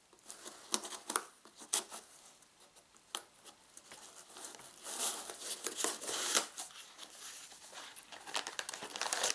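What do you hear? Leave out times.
Small cardboard box being cut open with a small sharp tool: irregular scraping, slitting and tearing of tape and cardboard, with light taps and crinkling as the box is worked open.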